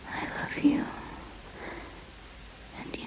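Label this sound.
whispering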